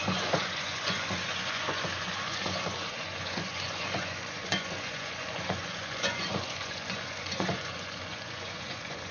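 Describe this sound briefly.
Diced potatoes, onion and freshly added tomato sizzling steadily in oil in a non-stick pot.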